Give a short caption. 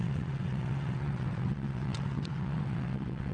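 Car engine idling.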